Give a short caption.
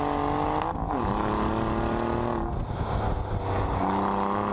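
Alfa Romeo Giulia Quadrifoglio's 2.9-litre twin-turbo V6 exhaust under hard driving, its pitch rising through each gear and dropping sharply at the shifts and lifts, about half a dozen times.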